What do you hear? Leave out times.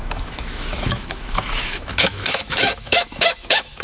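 A DeWalt cordless drill-driver is driving screws to fix a hose clamp to a wooden post.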